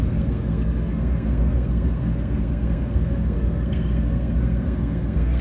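Small electric motor of a rotating display turntable humming steadily as it turns.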